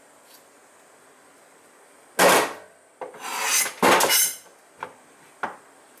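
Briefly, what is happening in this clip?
Kitchen knife slicing bitter melon (goya) on a cutting board.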